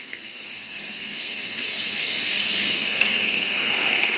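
Fizzing of a toy science kit's 'underwater volcano' reaction in a test tube after citric acid is added: a faint, steady hiss of bubbles that builds over the first couple of seconds and then holds.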